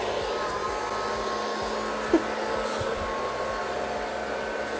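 Robot vacuum cleaner running: a steady whirring hum of its suction motor and brushes as it drives over crumbled polystyrene foam, with one short sharp sound about two and a half seconds in.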